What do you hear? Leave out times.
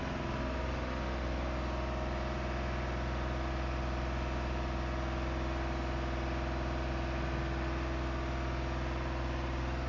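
Heavy machinery running steadily: a loud low hum with several steady held tones, like an idling engine.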